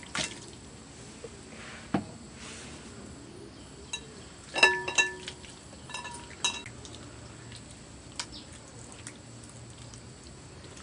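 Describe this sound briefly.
Hands squishing fish pieces through a wet spice paste in a glass bowl: quiet wet squelches and scattered clicks.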